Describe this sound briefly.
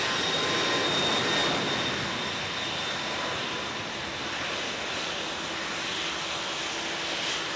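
Airbus A310 jet engines at takeoff power as the airliner runs down the runway and lifts away.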